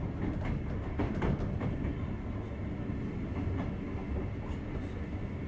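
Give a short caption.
Sotetsu 8000 series electric train running at speed, heard from inside the car: a steady rumble of wheels on rail with scattered rail-joint clicks.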